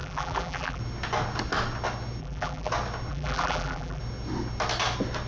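A cat's claws catching and scraping on a sliding screen door's mesh as it leaps and climbs, the screen door rattling in its frame: a run of irregular scratches and clatters. A steady low hum lies underneath.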